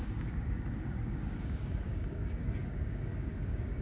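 Steady low rumble of a car, engine and road noise, heard from inside the cabin.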